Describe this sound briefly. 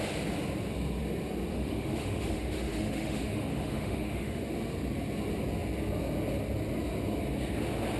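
Steady low rumbling noise with no distinct knocks, shots or voices.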